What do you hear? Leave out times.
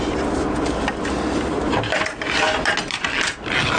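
Aluminium slats and legs of a folding camping table clinking and rattling as the table is collapsed and its roll-up slat top handled, with many sharp metallic clicks and knocks throughout.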